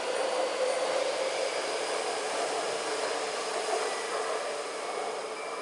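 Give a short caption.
Taipei Metro C381 train with a software-modified traction inverter pulling out of an underground station.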